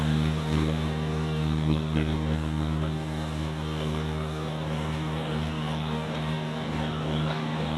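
Engine of a small stand-on mini track loader running at a steady speed as it travels carrying a log, with a few light knocks about one and a half seconds in.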